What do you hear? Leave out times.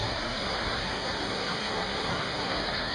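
Steady rushing of a swollen mountain river in flood, fast brown water churning past the bank.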